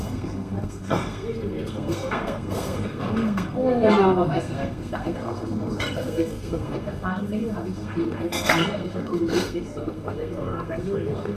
Frühstücks-Speisesaal des Kolping-Hauses der Donau- Universität, ein Stück für Perkussion & Stimmen
Donau-Universität Krems, Krems an der Donau, Austria, 27 January 2013, ~08:00